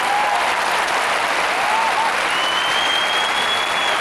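Large audience applauding, a steady even clapping.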